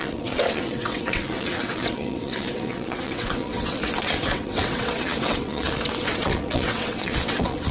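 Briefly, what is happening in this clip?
Gloved hand kneading ground pork into a watery cure mixture in a stainless steel bowl: faint, irregular wet squishing and crinkling, with scattered small clicks.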